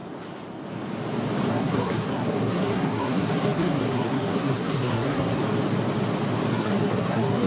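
Ferry at sea heard from the open deck: a steady rush of wind and churning wake water. About a second in it rises sharply out of a quieter, muffled hum heard inside the cabin.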